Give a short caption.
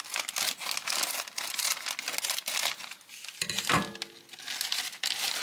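Paper crinkling and rustling as a brown paper coffee bag is cut open with scissors and handled, in stretches with short pauses, with a few sharp clicks scattered through.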